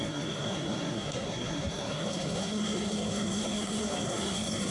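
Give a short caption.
Wood lathe running steadily while a bowl gouge cuts the spinning Goncalo Alves bowl: a continuous machine hum with the noise of the tool shaving the wood.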